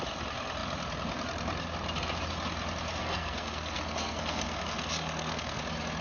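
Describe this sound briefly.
Caterpillar crawler loader's engine running as the machine moves on its tracks.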